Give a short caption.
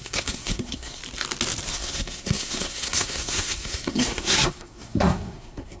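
A Panini Immaculate Football card box being unwrapped and opened.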